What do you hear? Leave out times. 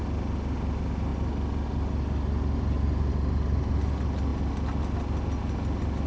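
Sailboat's inboard diesel engine running at a steady, even drone while motoring.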